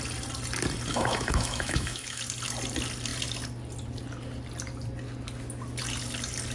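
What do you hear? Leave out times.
Kitchen tap running a thin stream into the sink.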